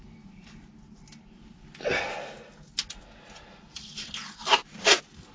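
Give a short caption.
Masking tape being pulled off its roll and torn, in several short rips.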